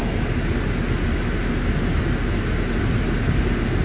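Steady road and engine noise inside the cab of a moving Ram pickup truck, an even rumble with hiss on top and no distinct events.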